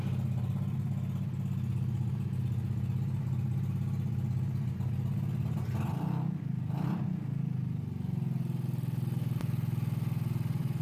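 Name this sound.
scooter engine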